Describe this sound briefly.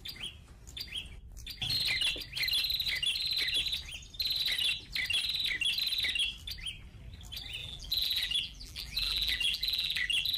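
Tailorbird (prenjak) calling loudly: rapid runs of sharp, high chirps repeating again and again with short breaks between runs.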